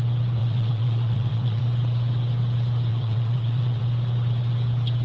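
Steady low electrical hum over a constant hiss, the background noise of the recording setup, with a faint short tick about four and a half seconds in.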